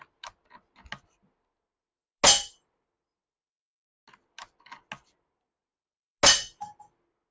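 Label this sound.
air rifle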